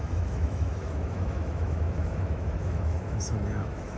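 Steady outdoor city rumble: a deep low drone with an even hiss above it, the background noise of an open car park beside busy streets.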